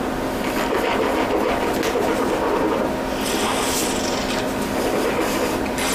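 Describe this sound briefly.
A mouthful of red wine being swished around in the mouth, faint and wet.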